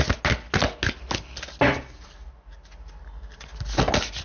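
A deck of cards being shuffled by hand: a quick run of crisp card clicks for about two seconds, then another short burst about three and a half seconds in.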